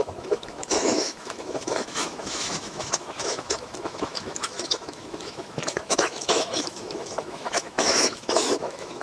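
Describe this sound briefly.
Close-miked wet eating sounds: hands tearing apart sauce-soaked poultry, with lip smacks and chewing. Many small clicks, with several louder bursts of tearing and slurping.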